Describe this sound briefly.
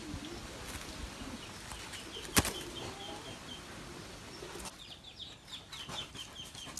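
Caged doves scuffling with wings flapping.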